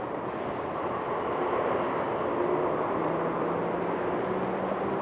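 Steady engine drone, with a faint low hum coming in about three seconds in.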